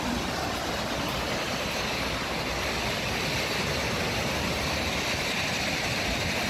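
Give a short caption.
Steady rushing outdoor noise of wind on the microphone mixed with small waves washing onto a sandy beach, growing slightly louder.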